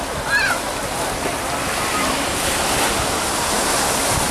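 Steady outdoor noise of wind and lapping water, with wind buffeting the microphone. About half a second in, a short high-pitched cry rises and falls.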